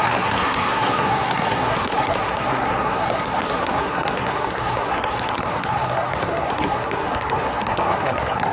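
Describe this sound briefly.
Steady rain falling, with many sharp drop ticks close to the microphone.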